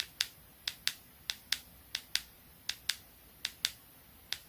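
Keypad of a Baofeng UV-5R handheld radio clicking as its arrow key is pressed over and over to step through the CTCSS tone list. The clicks are faint and sharp and come in close pairs, about one pair every two-thirds of a second.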